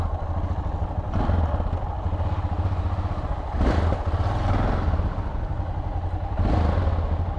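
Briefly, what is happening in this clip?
Yamaha XT660's single-cylinder engine running under way, revved up and eased off again and again.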